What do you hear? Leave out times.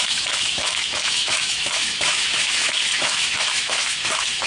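Sliced raw beef being mixed by hand with its seasonings and sauces in a bowl to marinate.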